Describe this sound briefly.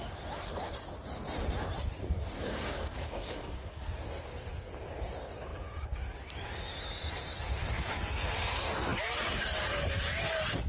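The brushless electric motor of an Arrma Outcast 6S RC truck whines in repeated bursts as the truck accelerates and runs over dirt, with rising and falling pitch on each burst. A steady low wind rumble on the microphone runs underneath.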